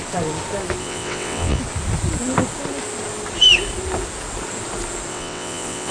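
A flying insect buzzing close by, a steady drone that wavers slightly in pitch, with low rumbling noise in the first few seconds and one short, high, falling chirp about halfway through.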